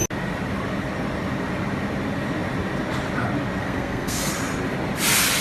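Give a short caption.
Steady rumble of a subway train in the station.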